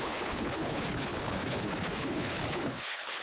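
Truck-mounted multiple rocket launcher firing a salvo: a loud, continuous roar of rocket launches that cuts off suddenly near the end.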